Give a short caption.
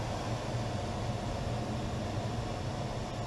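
Steady rush of airflow around a glider's cockpit on final approach, with the airbrakes fully extended.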